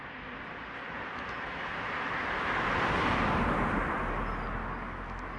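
A car passing by on an asphalt road: a steady tyre and engine rush that grows louder to a peak about halfway through, then fades away.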